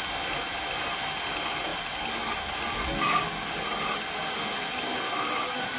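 1940s German FLOTT drill press running with a steady high whine. A heavy low rumble from the bit cutting into the steel plate stops a fraction of half a second in, leaving the machine spinning on its own.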